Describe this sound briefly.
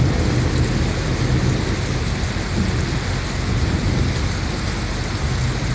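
Steady heavy rain falling in a thunderstorm.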